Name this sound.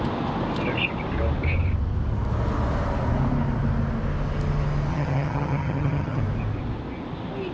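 road traffic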